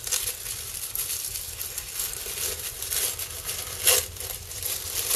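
Pink tissue paper rustling and crinkling as a small wrapped gift is unwrapped by hand, in a run of irregular crackles with one louder crinkle about four seconds in.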